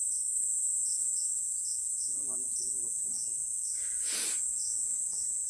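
Steady high-pitched shrill of insects singing, with a faint pulsing beneath it, and a brief rustle about four seconds in. The sound cuts off abruptly near the end.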